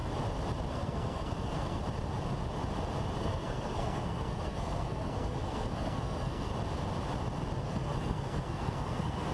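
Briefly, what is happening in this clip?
Steady rush of wind over a roof-mounted GoPro on a Renault Clio 182 at track speed, with the car's engine and tyre-and-road noise underneath.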